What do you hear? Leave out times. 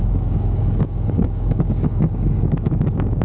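Motorcycle engine running at road speed, with wind rushing over the microphone and a scatter of short pops or buffets.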